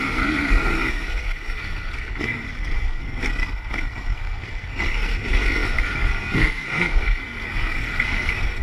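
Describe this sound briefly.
Motocross bike engine heard from the bike itself, revving up and falling off again and again as the rider accelerates and shifts, over constant wind rush on the microphone, with scattered knocks and clatter from the suspension over bumps.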